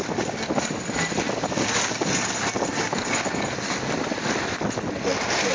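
Lada Niva running as it drives through muddy puddles, with mud and water splashing and wind noise on the microphone.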